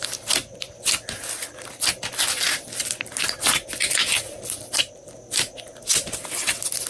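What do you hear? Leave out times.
Hands squishing, pressing and stretching a large mass of glossy slime, making many irregular sticky clicks and pops, with a few louder squelching pops.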